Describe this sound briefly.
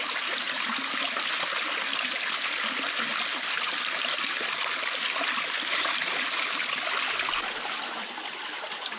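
Shallow forest stream running over rocks, a steady rushing splash of water.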